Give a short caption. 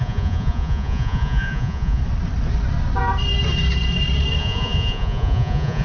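Street traffic heard from inside a moving vehicle, with a steady low engine and road rumble. Horns honk over it.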